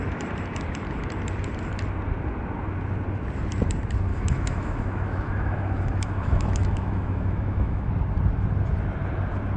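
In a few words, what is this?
rumble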